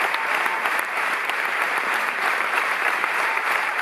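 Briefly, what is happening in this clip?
Theatre audience applauding steadily and at length.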